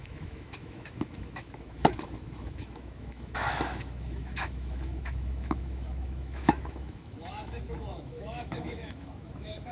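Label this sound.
tennis ball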